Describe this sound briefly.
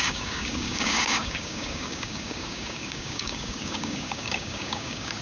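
Two dogs eating side by side.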